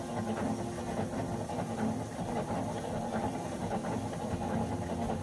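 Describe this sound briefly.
Foot-pedal rice thresher running: its wire-toothed drum spinning with a steady, noisy whir as rice sheaves are held against it to strip the grain.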